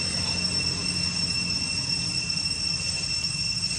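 Steady high-pitched drone of cicadas, one unbroken tone with a fainter higher one above it, over a low steady rumble.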